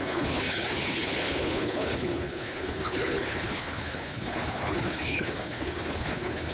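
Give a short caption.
Freight train of HFD hopper wagons rolling past at close range: steel wheels on rail make a steady rolling noise, with frequent clicks and knocks as the trucks pass over the rail joints.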